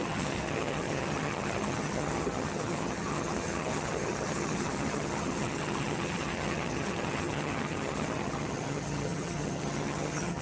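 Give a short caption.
River water rushing and splashing around a paddled whitewater kayak, with wind on the microphone.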